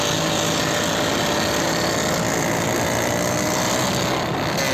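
Motorcycle engines running steadily at speed, with a dense rush of road and wind noise.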